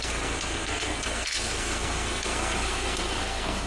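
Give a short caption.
Pieces of scrap metal, among them a length of pipe, clanking and clattering in several bursts as they are handled and thrown onto a load, over a steady low rumble.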